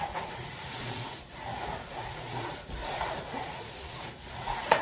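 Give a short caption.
A plastic wallpaper smoother rubbed in short, hard strokes across peel-and-stick wallpaper whose face has been wetted with a sponge to cut friction.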